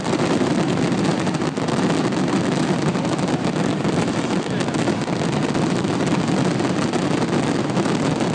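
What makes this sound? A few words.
fireworks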